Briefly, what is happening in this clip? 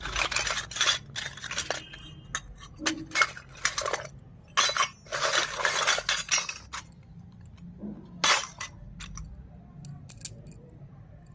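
Miniature stainless steel toy pots, cups and lids clinking and clattering against each other and against small plastic pieces as hands stir through a plastic basket.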